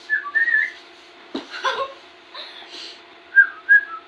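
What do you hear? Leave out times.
A young puppy whimpering: a string of short, high-pitched whines that rise and fall, over a steady low hum.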